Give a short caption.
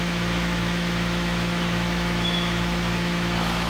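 Steady electrical hum made of several pitched tones.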